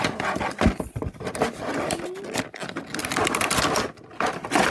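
Clear plastic toy packaging crinkling and crackling as it is handled and opened, with many quick irregular clicks.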